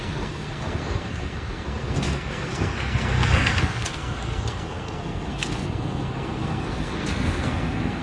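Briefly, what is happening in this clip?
Street traffic: a steady low rumble of road noise.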